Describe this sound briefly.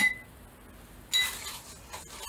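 Craft supplies handled on a worktable: two sharp clinks with a brief ring.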